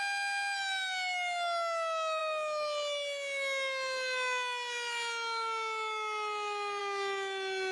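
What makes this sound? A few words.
siren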